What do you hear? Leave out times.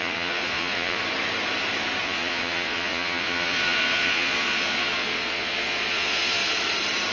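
Kubota B3030 tractor's three-cylinder diesel engine running steadily under load as it drives a front-mounted snowblower, with the rush of snow being thrown. The rushing swells and eases a few times.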